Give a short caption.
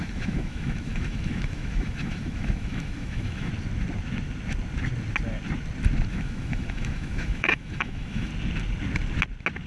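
Bicycle rolling steadily along a tarmac path: a constant low rumble of tyres and wind on the microphone. Sharp clicks come now and then.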